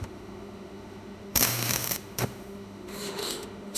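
Stick-welding arc from an E6013 electrode crackling for well under a second as a quick tack weld is struck on steel plate, with a short sharp pop just after it ends. A steady hum runs underneath.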